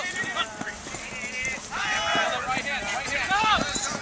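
Shouts and calls from several people on the field, too far off to make out, loudest at the very start and again over the last two seconds, with the dull thuds of players' feet running on grass.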